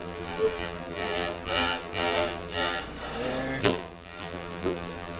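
A thin wooden stick scraping along a wooden strip in short repeated strokes, about two a second, spreading two-part epoxy. The scraping stops about three and a half seconds in with a sharp click.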